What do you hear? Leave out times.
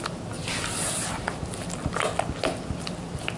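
Silicone spatula mixing creamed butter and beaten egg in a glass bowl: wet squelching and scraping strokes, with irregular sharp taps of the spatula against the glass.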